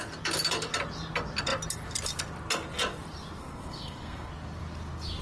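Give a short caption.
Steel wrenches clinking and clicking against a sway-bar end-link jam nut and heim joint as the nut is tightened.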